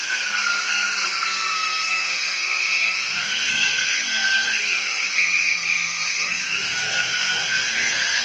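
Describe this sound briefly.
Handheld electric round-pad sander running over a burnt-cement plaster wall finish, a steady high motor whine that slowly wavers up and down in pitch as the pad is pressed and moved over the wall.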